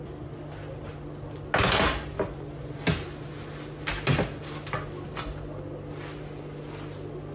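Metal baking tray and oven door being handled: one loud clatter about two seconds in, then several lighter knocks and clicks over the next few seconds, over a steady low hum.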